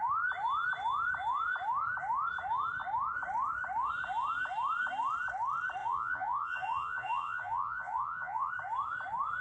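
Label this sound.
siren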